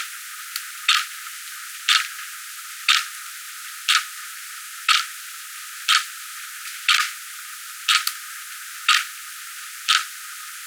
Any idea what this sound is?
Ticking Clock
tic-tac, tick-tock, clockwork, tac, wall-clock, clock, tick, ticking, ambience, time